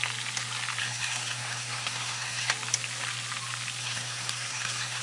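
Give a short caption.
Köfte (ground-meat patties) deep-frying in a pan of bubbling oil: a steady sizzle full of crackles.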